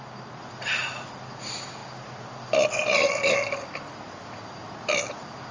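A man belching after gulping malt liquor from a can: a long, drawn-out burp about three seconds in, the loudest sound here, with shorter burp-like noises about a second in and near the end.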